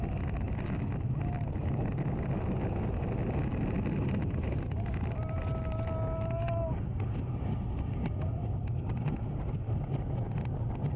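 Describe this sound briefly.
Rocky Mountain Construction wooden roller coaster train running at speed over its track: heavy wind noise on the onboard microphone over a steady low rumble and rattling clatter from the wheels.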